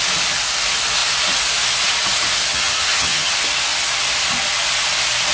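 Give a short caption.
Tofu and beech mushrooms sizzling steadily in a nonstick wok while a wooden spatula stirs them.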